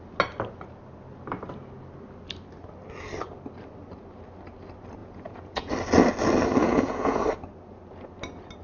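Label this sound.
noodle slurping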